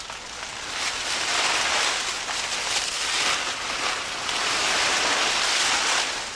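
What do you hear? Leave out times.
Dry fallen leaves rustling and crunching as a person crawls through a thick layer of them: a continuous rough crackle that swells and fades.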